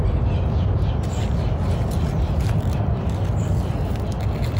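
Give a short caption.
Outdoor ambience.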